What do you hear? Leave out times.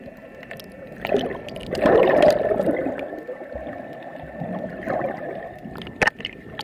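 Underwater sound picked up through an action camera's waterproof housing: muffled water movement that swells up several times, with scattered sharp clicks and a faint steady whine.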